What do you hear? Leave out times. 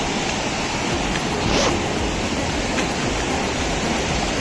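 Shallow stream water rushing steadily across a rocky mountain trail.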